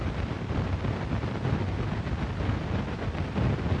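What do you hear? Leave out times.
Steady hiss, crackle and low rumble of a worn 1930s optical film soundtrack, with no clear distinct sound above it.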